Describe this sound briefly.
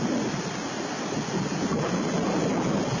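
Ocean surf washing onto a beach, with wind rumbling on the microphone.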